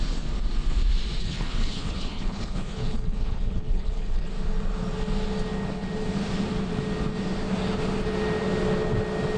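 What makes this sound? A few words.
aircraft engine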